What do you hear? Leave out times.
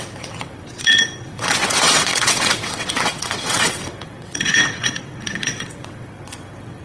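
A plastic bag crinkling as ice is handled, with ice cubes clinking and ringing against a stemmed drinking glass.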